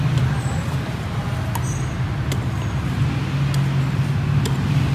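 A steady low hum, with a few faint clicks of a wire whisk knocking against the bowl as batter is whisked.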